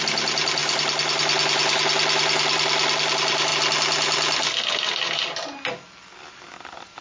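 Embroidery machine stitching small lettering, a fast, even run of needle strokes that slows and stops about four and a half to five and a half seconds in. A single sharp click follows, then only faint ticks.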